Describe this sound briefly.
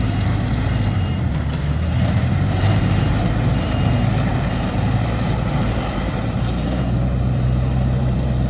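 Diesel engine of a crawler-tracked fire-fighting robot running as the robot drives and turns.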